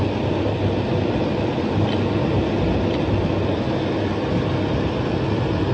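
Steady low machinery hum, unchanging throughout, with two faint ticks about two and three seconds in.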